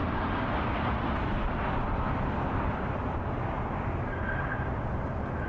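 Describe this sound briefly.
Boeing 737-500 airliner's CFM56 turbofan engines on landing approach, passing close by.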